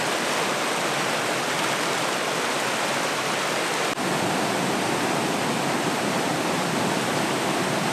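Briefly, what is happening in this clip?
A fast, clear mountain stream rushing over a rocky bed in a steady, full hiss.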